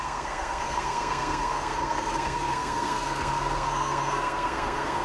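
Tsukamoto AIM-RC03 mini robot vacuum cleaner running, its suction fan motor giving a steady high whine over a rushing noise. Near the end the whine falls in pitch as the motor winds down.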